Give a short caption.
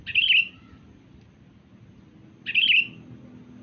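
Sooty-headed bulbul (kutilang) calling.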